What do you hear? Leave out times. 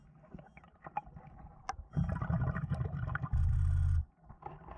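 A diver breathing underwater through a Blu3 Nemo hookah regulator.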